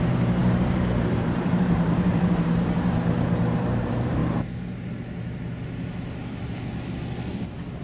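Bus engine drone and road noise heard from inside a moving bus. About halfway through it cuts off suddenly to quieter, steady street noise.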